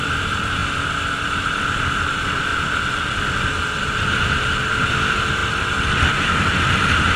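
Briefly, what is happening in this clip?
Bajaj Pulsar RS200 motorcycle riding at highway speed.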